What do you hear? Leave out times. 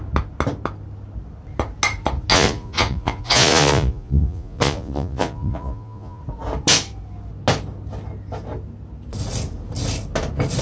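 Metal parts of a vintage Black & Decker reciprocating saw being handled and set down on a metal workbench: scattered sharp clicks and knocks.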